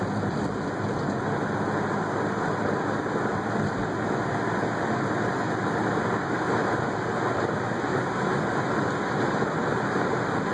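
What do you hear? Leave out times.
Steady in-cabin driving noise of a 1978 Ford Fairmont wagon under way: engine, tyre and wind noise blend into one even rush.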